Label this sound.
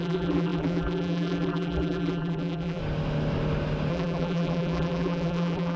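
outboard motor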